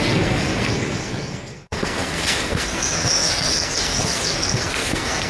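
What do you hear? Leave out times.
Hikers' footsteps and backpack rustle on a forest trail.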